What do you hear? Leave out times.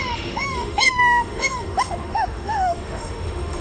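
Puppy crying for its mother.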